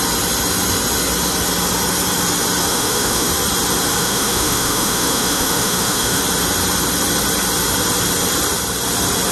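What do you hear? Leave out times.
Steady hiss with a faint low hum from machinery running in the background.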